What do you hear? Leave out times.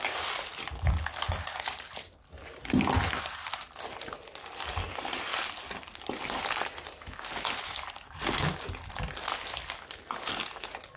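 Crunchy slime filled with small beads being kneaded, squeezed and stretched by hand: a dense, continuous crackling of tiny pops, with a few louder pops here and there.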